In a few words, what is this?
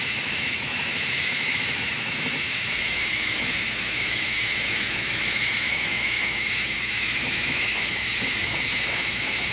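airbrush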